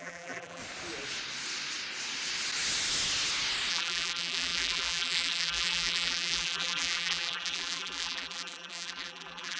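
Turbine engine of a radio-controlled model jet passing by in flight: a loud hiss that swells over about three seconds, holds, then fades near the end, with a faint wavering whine on top.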